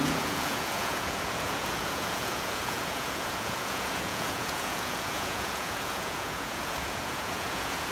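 Sea surf washing over rocks along a shoreline, a steady rush of waves.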